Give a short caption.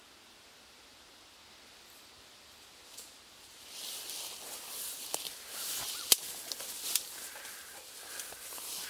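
Footsteps pushing through tall grass and brush, with leaves and stems brushing and crackling against the walker.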